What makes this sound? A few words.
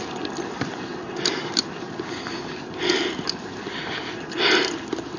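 footsteps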